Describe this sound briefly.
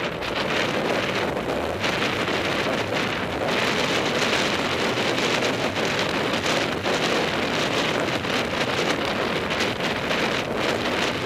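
Wind buffeting the camera microphone of a mountain bike riding fast down a dirt fire road.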